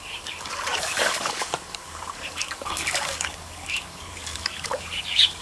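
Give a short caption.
Shallow stream water splashing and dribbling in scattered short bursts as hands grope in the water and lift out mussels.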